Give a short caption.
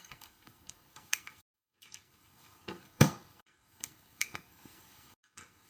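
LEGO pieces handled and snapped together: irregular sharp plastic clicks and taps as dark grey tiles are pressed onto tan baseplates.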